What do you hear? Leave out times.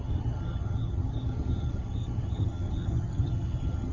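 Insects chirping in a regular pulsing pattern over a steady low rumble.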